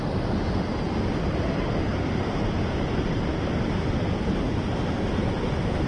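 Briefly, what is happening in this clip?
Whitewater pouring down a steep creek waterfall close by: a steady, loud rush of water that does not change.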